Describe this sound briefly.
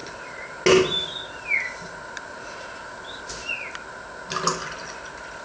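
Kitchen items being handled on a wooden counter: a thermos flask, a coffee filter cone and a mug knocked and set down, several separate clunks.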